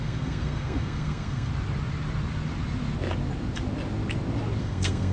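A motor running steadily with a low hum, with several short sharp clicks from about two and a half seconds in.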